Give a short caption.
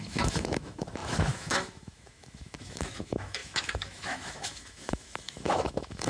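Aerocool V3X Advance PC tower case being handled and shifted about.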